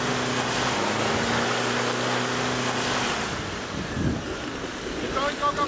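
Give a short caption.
A Troller 4x4's engine working hard with its tyres spinning and churning in deep mud, over a loud, steady rush of noise: the vehicle is stuck and being towed out with a strap.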